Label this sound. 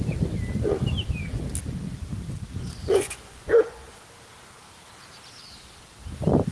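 dog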